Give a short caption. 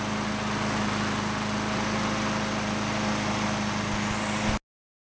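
Craftsman 650 self-propelled lawn mower's single-cylinder engine, just started with its key, running steadily at a constant speed.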